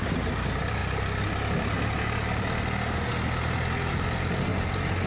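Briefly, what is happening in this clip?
Diesel engine of an Eicher 380 tractor running under way, heard from the driver's seat: a steady, deep engine note that dips and comes back a few times as the tractor is driven along.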